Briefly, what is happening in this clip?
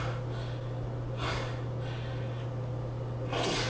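A man's heavy breaths, about five short sharp gasps or sniffs.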